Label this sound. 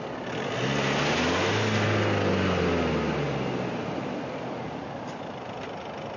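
pickup truck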